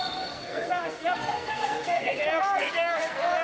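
People shouting in a large hall, several rising and falling calls overlapping, with a brief high whistle blast right at the start.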